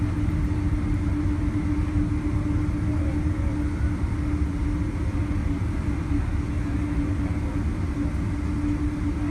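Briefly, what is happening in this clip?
Cabin noise aboard a Boeing 777-200.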